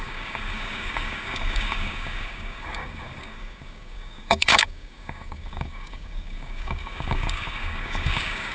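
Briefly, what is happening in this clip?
Giant Glory downhill mountain bike ridden fast down a dirt trail: tyres rumbling over gravel and the bike rattling over bumps, with wind buffeting the helmet camera's microphone.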